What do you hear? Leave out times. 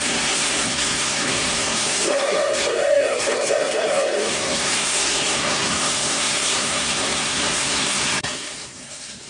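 Steam locomotive running with a loud, steady rushing hiss.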